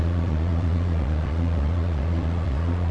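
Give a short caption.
Semi truck's diesel engine idling: a steady low hum that holds unchanged throughout.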